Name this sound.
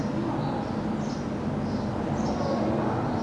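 whiteboard marker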